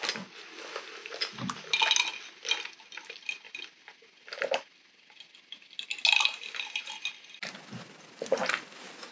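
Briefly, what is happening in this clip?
Close-miked eating of a glazed donut: chewing with soft wet mouth sounds and many small clicks and crackles.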